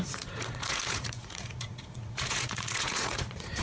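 Clear plastic bag crinkling and rustling as plastic model kit sprues are handled. It comes in two spells: one just after the start lasting about a second, and another a little past the middle.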